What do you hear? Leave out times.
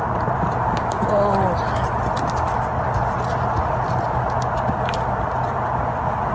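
A horse's hoofbeats on the arena's dirt footing as it walks close past, a scatter of soft footfalls and clicks over a steady background noise.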